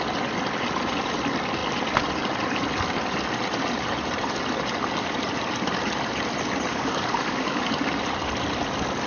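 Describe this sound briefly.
Shallow, rocky mountain stream flowing and trickling over stones, a steady, even rush of water.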